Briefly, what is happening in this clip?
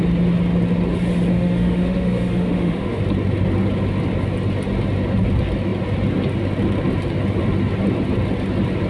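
Car travelling on a wet road, heard from inside the cabin: a steady hum of engine and tyre noise with a low drone.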